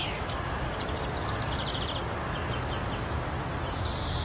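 Outdoor ambience: small birds chirping in short, rapid trills over a low steady rumble.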